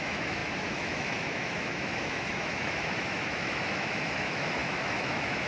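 Dhuandhar Falls on the Narmada river: fast, muddy water pouring over the rocks in a steady, unbroken rush.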